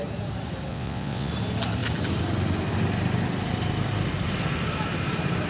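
Steady low rumble of a running engine or nearby street traffic, with a few short sharp clicks about two seconds in.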